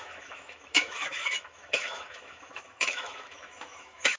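Metal spatula scraping and knocking against a kadai while stirring a thick curry, about one stroke a second.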